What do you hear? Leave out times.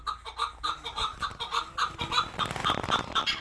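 Chukar partridge calling.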